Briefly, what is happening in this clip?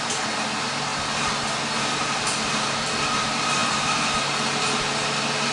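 Dyson bladeless tower fan running: a steady rush of air with a faint motor hum.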